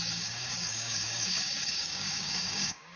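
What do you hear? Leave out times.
Dremel rotary tool running with its cutting tip pressed against the side of a steel Reddi-wip whipped cream can. Its pitch wavers and sags as it loads, and it makes no progress on the steel.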